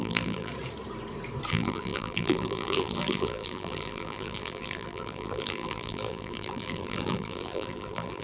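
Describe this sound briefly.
Tap running steadily into a sink while a soap dish is rinsed out by hand, with scattered small knocks and splashes.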